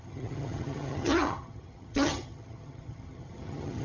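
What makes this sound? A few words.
impact wrench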